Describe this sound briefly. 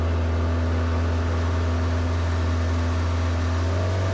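Old boat's inboard engine running steadily.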